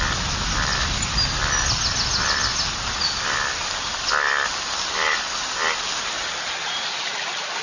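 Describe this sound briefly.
Steady rain falling on forest foliage.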